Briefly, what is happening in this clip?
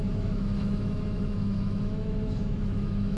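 JCB 48Z-1 mini excavator's diesel engine running steadily under working load, heard from inside the cab, with a whine that wavers in pitch as the machine works. A few faint knocks come through now and then.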